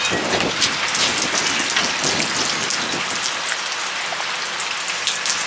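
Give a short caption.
Rain falling steadily, with separate drops striking nearby surfaces now and then.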